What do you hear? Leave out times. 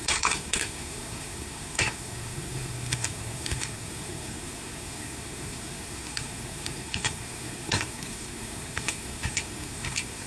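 Keys being typed: scattered single keystroke clicks and short runs of clicks.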